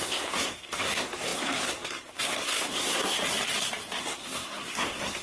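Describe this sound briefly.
Thin plastic sheet rustling and crinkling as it is handled and spread out on a rug.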